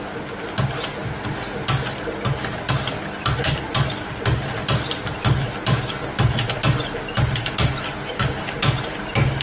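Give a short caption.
Wicked Edge 3000-grit diamond stones stroked along the edge of a clamped steel knife blade.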